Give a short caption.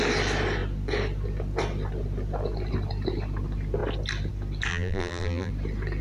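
Close-miked chewing and wet mouth sounds of a person eating biryani rice and chicken curry by hand, with many short smacks and clicks, over a steady low hum.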